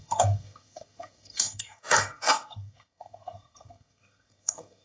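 Metal spatula knocking against a metal kadai while stirring chopped onions and tomatoes: about five sharp clinks at uneven intervals.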